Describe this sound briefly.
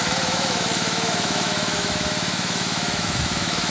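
An engine running steadily at one unchanging pitch.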